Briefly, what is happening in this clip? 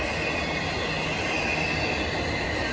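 Intermodal freight train cars rolling past.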